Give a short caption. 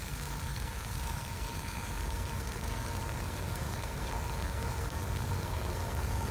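Distant diesel freight train approaching.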